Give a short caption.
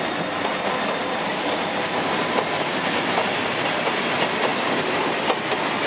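Short ballast train, a General Motors GT22CW diesel locomotive hauling three hopper wagons, rolling past with wheels clicking over the rail joints.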